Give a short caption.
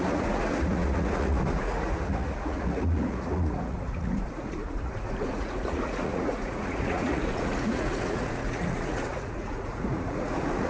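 Steady rushing noise of water and wind, with irregular low rumbles.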